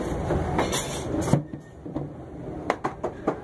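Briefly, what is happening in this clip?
Busy street ambience of voices and traffic noise, with scattered sharp knocks and clatter from the work at the stall.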